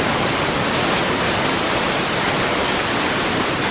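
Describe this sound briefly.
A steady rushing noise of surf.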